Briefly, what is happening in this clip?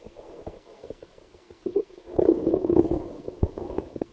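Muffled underwater sound picked up by a camera under the ice.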